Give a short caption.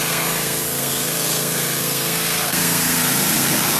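A pressure washer's water jet hissing steadily as it blasts the rusty sheet-metal body of a 1965 VW Beetle.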